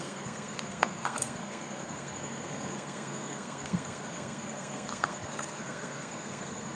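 A hand rinsing raw cut potato strips in a plastic bowl of water: soft splashes and a few light clicks as the strips are stirred and knock together.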